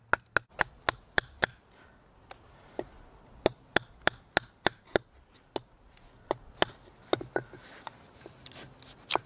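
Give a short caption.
Wooden mallet striking the spine of a LionSTEEL knife to baton it through a small wooden round.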